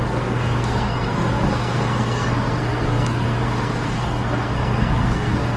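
Steady low rumble of distant vehicles with a constant low hum, and a few faint high chirps.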